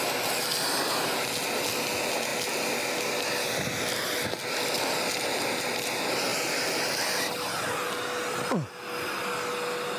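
Milwaukee M18 FUEL 0885-20 cordless backpack vacuum running at full suction while its nozzle picks up loose steel screws, a steady airflow rush with a constant whine. The sound dips briefly about eight and a half seconds in. Its suction is very strong.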